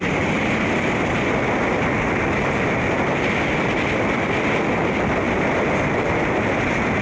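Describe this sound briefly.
A steady, loud rushing of wind and road noise from a moving motorcycle, with no clear engine note.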